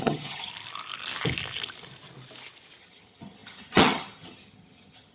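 Water running briefly from the tap of a plastic water canister, with a few knocks as the tap is handled. About four seconds in comes a single loud wooden knock as a wooden window shutter is pushed open.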